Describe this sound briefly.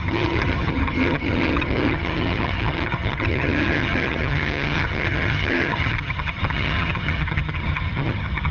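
Dirt bike engine being ridden.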